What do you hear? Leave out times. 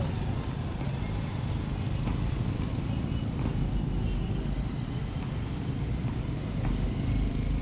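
Busy city street ambience: steady traffic noise with voices of passers-by talking.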